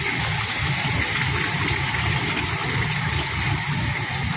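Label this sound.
frying food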